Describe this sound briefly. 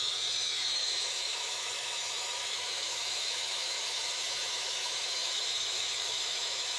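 Brazing torch flame hissing steadily while copper refrigerant lines are brazed onto a new heat pump compressor.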